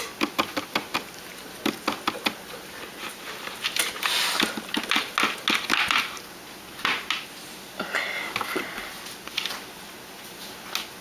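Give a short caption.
Small magnets clicking and tapping against a metal surface as a cat bats at them, in irregular clusters of sharp clicks with short pauses between.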